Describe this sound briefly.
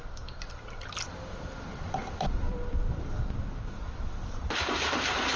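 A few light clicks and knocks of kitchen handling.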